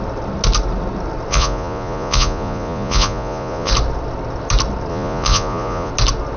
Sound effects > Objects / House appliances
CMPTKey-Blue Snowball Microphone, CU Enter Nicholas Judy TDC
Pressing an enter button on a keyboard.